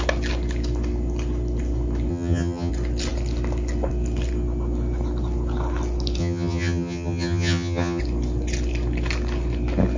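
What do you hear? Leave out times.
Maltese dog eating raw cucumber pieces from a bowl: scattered crunches and chewing clicks, a few louder bites among them, over a faint steady hum.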